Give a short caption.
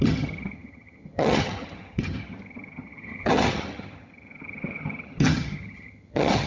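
Rapacious, a Cutting Edge 500-gram consumer firework cake, firing its shots.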